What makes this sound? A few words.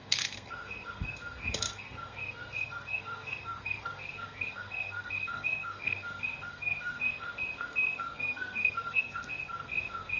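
chirping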